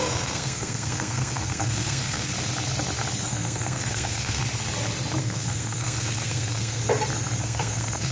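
Oil-free fish curry simmering in a pan on a gas burner: faint bubbling and hiss with small crackles, over a steady low hum.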